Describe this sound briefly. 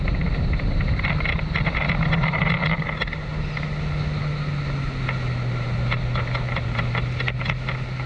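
Jet ski engine running under way at speed, with wind and water spray rushing past.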